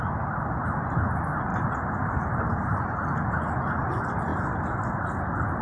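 Steady wind noise on the microphone, an even rush that changes little.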